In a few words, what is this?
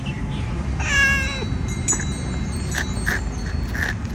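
cat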